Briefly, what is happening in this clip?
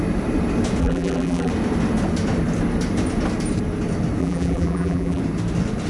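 Electric tram running along street track, heard from inside the passenger cabin: a steady low rumble of wheels on rail and car body, with scattered clicks and knocks.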